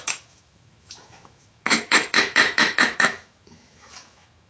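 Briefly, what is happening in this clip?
Flintknapping a Georgetown flint biface with a small billet.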